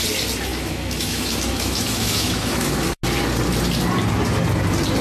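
Water running from a garden hose and splashing as it pours over a black Labrador's coat during a bath, steady throughout, with a brief dropout about halfway.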